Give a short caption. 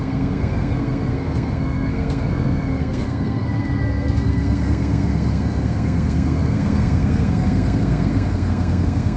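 City bus heard from inside the cabin while driving.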